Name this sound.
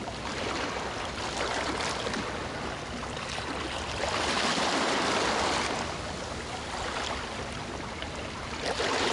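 ocean waves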